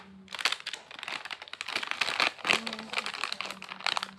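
Plastic snack packet crinkling as it is handled and turned over in the hands: a busy run of irregular crackles.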